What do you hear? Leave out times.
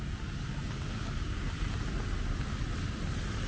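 Steady street traffic: tuk-tuks, motorbikes and cars running on a wet road, with wind rumbling on the microphone.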